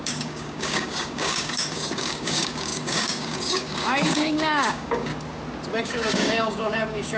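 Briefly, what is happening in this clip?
Farrier's steel hand tools working on a freshly shod horse hoof while the nails are clinched and rasped flush: a few separate sharp metallic clicks.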